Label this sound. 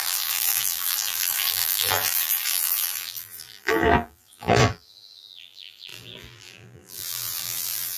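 frying food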